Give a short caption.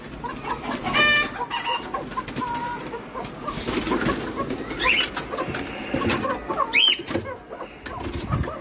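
Chickens clucking in a coop.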